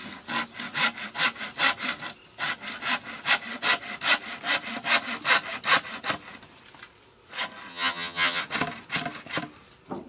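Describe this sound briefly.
Hand saw cutting across a thick green bamboo pole.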